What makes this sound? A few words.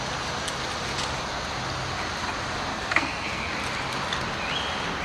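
ambience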